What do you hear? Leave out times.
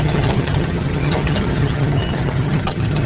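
Steady low rumble of a car's engine and road noise heard from inside the moving car, with several brief sharp clicks scattered through it.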